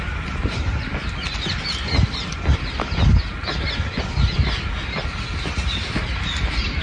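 Footsteps of someone walking, a series of dull low thumps, with small birds chirping.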